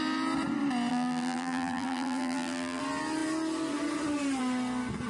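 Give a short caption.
Honda K-series engines in two drag cars, one a Civic hatchback, accelerating flat out side by side.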